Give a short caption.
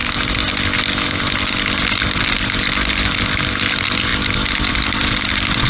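Single-cylinder engine of a Yamaha Ténéré 250 motorcycle running steadily under a rushing noise over the microphone.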